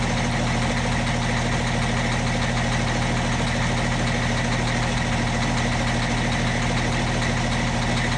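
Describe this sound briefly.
Caterpillar 3176B inline-six diesel in a semi truck idling steadily through its chrome stacks after a cold start.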